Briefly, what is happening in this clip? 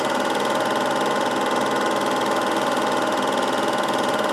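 Steady whirring mechanical hum of a running film projector, even and unbroken, with no change at the picture cuts.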